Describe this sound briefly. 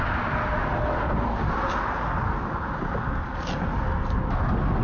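Road traffic on a bridge.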